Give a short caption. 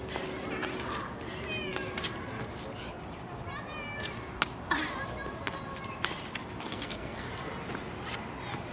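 Distant children's voices in short high-pitched calls over the park's background noise, with a few sharp slaps of hands and shoes on the brick paving during burpees.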